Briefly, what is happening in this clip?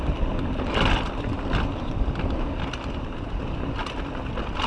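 Mountain bike ridden fast over a rough dirt trail: tyres rumbling and the bike rattling, with wind buffeting the camera microphone and frequent sharp knocks as it hits bumps.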